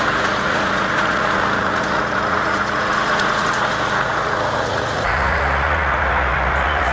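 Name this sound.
lawn mower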